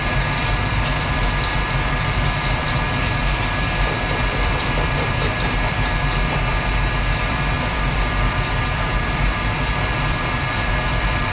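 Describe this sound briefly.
Steady low roar of a commercial kitchen wok range and its extractor hood running, with a faint steady whine on top.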